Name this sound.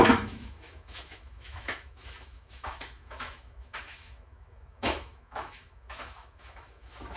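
storage containers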